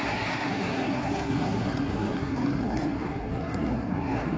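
Steady, loud roar of jet engines from four Blue Angels F/A-18 Super Hornets flying past in diamond formation.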